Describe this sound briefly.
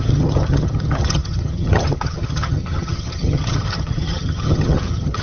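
Wind rumbling on a helmet-mounted action camera's microphone as a mountain bike is ridden fast down a dirt trail, with frequent knocks and rattles as the tyres and bike hit bumps.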